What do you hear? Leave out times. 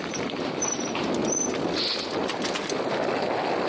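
Mountain bike rolling fast down a dirt and gravel trail: tyres crunching over loose ground and the bike rattling, with scattered clicks.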